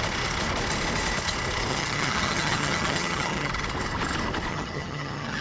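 Rotax Senior kart's 125cc single-cylinder two-stroke engine running. Its sound shifts just before the end to a louder, lower rumble.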